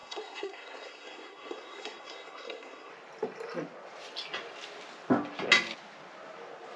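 Liquid being poured from a metal spouted can into the tank of a Stanley chainsaw, then two loud metallic clunks about three-quarters of the way through as the can is set down on the floor.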